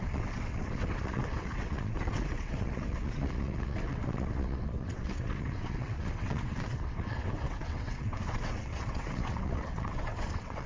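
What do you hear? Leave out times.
Wind buffeting the microphone as a mountain bike rides the trail, with steady tyre and drivetrain noise and frequent small knocks and clatter from the bike running over rough ground.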